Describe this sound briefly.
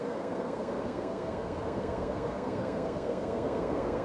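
An approaching freight train, an empty car-transporter train coasting downhill, running and growing steadily louder.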